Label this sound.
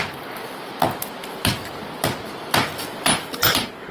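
impacts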